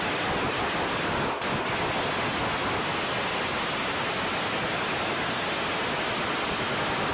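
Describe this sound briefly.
Sustained automatic rifle fire at very close range inside a building, so dense and loud that the shots merge into a near-continuous din.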